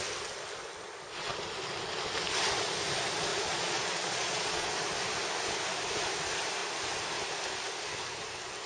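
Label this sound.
waves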